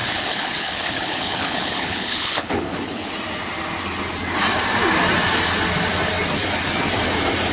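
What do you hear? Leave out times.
CNC plasma cutter's arc hissing steadily as it cuts steel plate.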